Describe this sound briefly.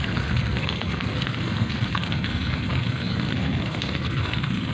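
Light rain falling steadily: a constant hiss dotted with sharp single drop ticks, over a steady low rumble.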